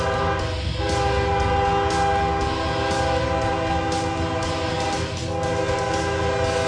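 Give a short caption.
A Ferromex diesel freight locomotive blows its multi-note air horn in a string of blasts with short breaks between them.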